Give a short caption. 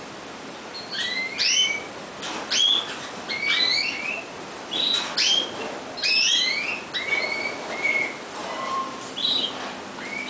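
Bananaquit (cambacica) calling.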